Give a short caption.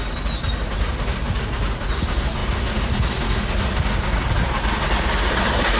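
Small birds chirping in quick repeated phrases over a low rumble as the Merchant Navy class steam locomotive 35028 Clan Line approaches.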